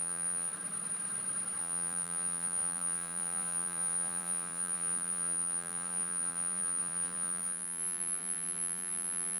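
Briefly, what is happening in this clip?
Metal lathe turning a metal shaft part while the cutting tool takes a cut: a steady motor hum with a thin, high-pitched whine from the cut.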